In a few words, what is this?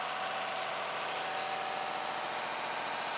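diesel engine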